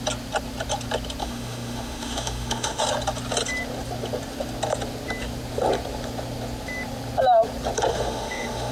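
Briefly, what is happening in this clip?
Rustling and clicking from a phone being handled inside a car, over a steady low hum.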